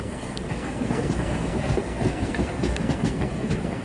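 Passenger coach running at speed, heard from inside at the window: a steady rumble of wheels on rail with irregular clicks and clatter from the wheels over the track.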